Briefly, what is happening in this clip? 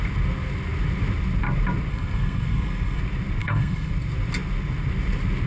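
Steady rush of water along the hull of a Whitby 42 sailboat heeled under sail, with wind on the microphone.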